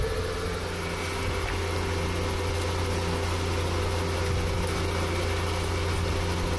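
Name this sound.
machine hum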